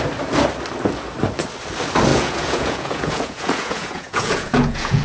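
Rustling, scraping and irregular knocks and clatter of things being handled and moved about, with footsteps; near the end a small wooden rack is carried out.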